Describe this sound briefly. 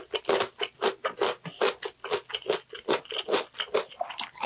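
Close-up mouth sounds of someone eating ramen noodles: wet chewing and smacking, a quieter spell.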